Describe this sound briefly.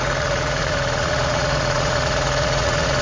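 Diesel generator set running under load from the boat's water heater, first heard at its wet exhaust outlet on the hull side with cooling water splashing out into the water.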